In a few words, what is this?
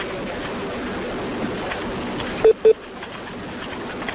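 phone tone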